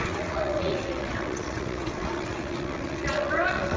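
A horse's hooves clip-clopping over the ground, with a steady low hum behind them.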